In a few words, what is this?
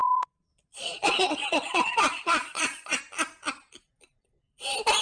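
laughter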